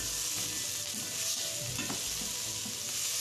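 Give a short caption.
Chopped onions and carrots sizzling in hot oil in a stainless steel pot as a spatula stirs them, with a steady sizzle and repeated scraping strokes against the pot.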